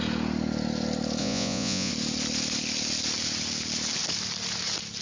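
A steady low engine hum that grows gradually fainter, with a sharp click a little after four seconds in.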